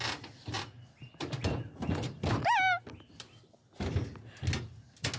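Irregular knocks and thuds on a metal ramp, with a short high squeal that rises and falls about halfway through.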